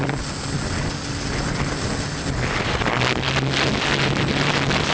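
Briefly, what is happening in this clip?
Multirotor drone's LD Power MT4010 475 KV motors and 13-inch carbon propellers humming steadily in flight, heard from the onboard camera.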